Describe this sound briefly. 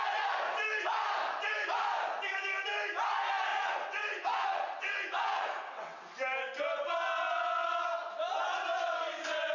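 A group of men shouting and chanting together in a small changing room, with rhythmic hand clapping throughout.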